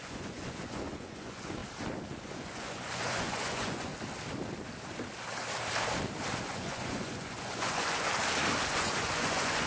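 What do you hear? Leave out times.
Water rushing out of a concrete culvert into a drainage ditch, with wind buffeting the microphone.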